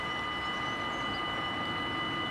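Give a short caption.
Dutch automatic half-barrier level-crossing bells ringing steadily as the barriers lift after the train has cleared.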